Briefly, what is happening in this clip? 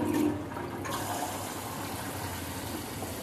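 Tap water running steadily into a steel bowl of rice as the rice is washed.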